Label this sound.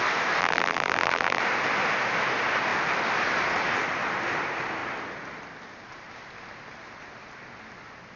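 applause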